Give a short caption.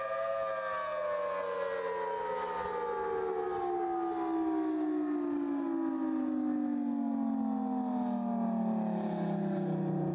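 Federal Signal Thunderbolt 1000T rotating outdoor warning siren sounding a wail.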